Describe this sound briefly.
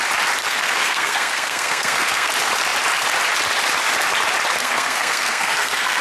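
Studio audience applauding steadily: sustained, dense clapping.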